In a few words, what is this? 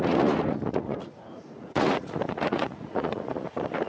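wind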